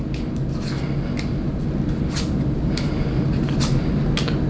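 Pokémon trading cards being handled: cards slid off a hand-held stack one at a time and flicked down onto the table, giving short papery snaps and swishes every half second to a second.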